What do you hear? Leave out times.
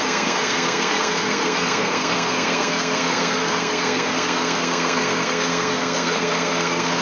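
EPE foam fruit net extrusion line running: its electric drive motors and extruder make a steady machine hum, with a few held tones over a broad hiss.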